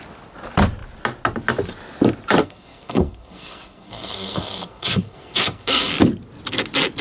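Several knocks as the wooden trim strip is set against the van's B-pillar, then a cordless drill-driver running in short bursts with a high whine, the last burst longer, driving the trim's screws in.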